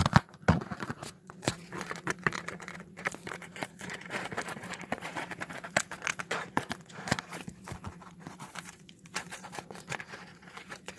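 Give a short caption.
Packing tape being peeled and torn off a cardboard box, with crinkling, scraping and small knocks of fingers on the cardboard.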